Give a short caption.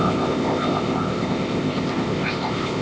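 Boeing 777-200 passenger cabin noise on descent: the steady rush of engines and airflow with a thin steady whine.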